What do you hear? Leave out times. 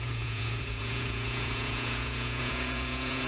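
Spec Racer Ford's four-cylinder engine at racing speed, heard onboard. The revs climb repeatedly and drop sharply at several upshifts.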